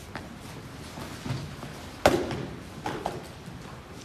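Foam-padded sparring staffs striking during a bout: a few light taps, then one sharp, loud smack a little past halfway.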